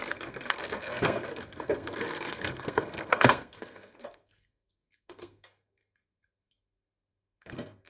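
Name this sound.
plastic packaging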